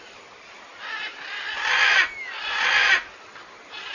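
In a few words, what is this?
bird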